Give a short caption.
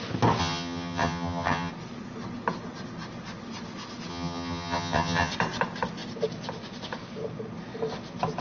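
Cooking utensils stirring and scraping beaten egg in a nonstick frying pan, with clinks and scrapes against the pan in bursts, the loudest in the first two-thirds.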